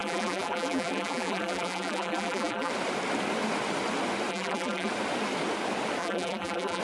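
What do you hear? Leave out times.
A shallow stream rushing steadily over small rapids.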